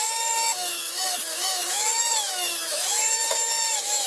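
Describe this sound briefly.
A small high-speed rotary tool runs steadily, cleaning the steel teeth of a pipe-vise jaw.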